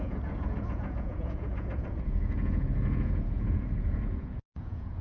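Narrowboat engine running with a steady low rumble. A brief total dropout about four and a half seconds in.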